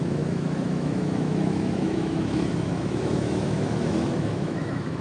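A steady, low engine rumble with a faint hum.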